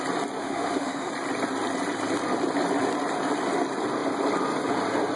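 A 1¼-horsepower garbage disposal running steadily as a pump, driving margarita mix through a PVC return pipe so the liquid churns and gushes in a cooler.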